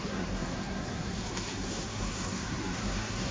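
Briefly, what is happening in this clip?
A steady low mechanical hum with a faint drone, unchanging throughout.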